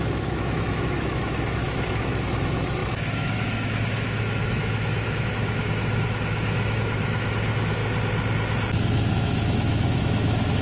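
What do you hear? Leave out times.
Light aircraft piston engines and propellers running at low power as the planes land and taxi. The hum is steady, with abrupt changes in tone a few times where separate shots are joined.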